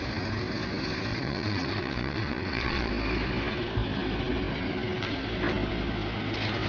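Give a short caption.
Forklift engine running steadily as the truck drives and manoeuvres, with a few sharp metallic clicks and clanks from the truck and its load.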